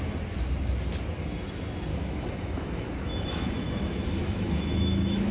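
Low steady rumble of outdoor background noise, with a few light rattles from a wire birdcage being handled and a thin high whistling tone about halfway through.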